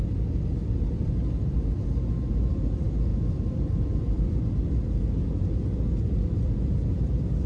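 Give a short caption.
Steady low roar of an airliner cabin in flight on approach: engine and airflow noise.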